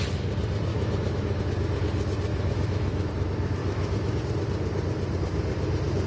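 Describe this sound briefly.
Montana Rail Link freight train running past.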